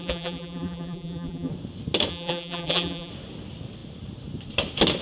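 Aerial fireworks bursting in the sky: sharp bangs and cracks in two groups, a few around two to three seconds in and two more near the end, over a steady background hiss.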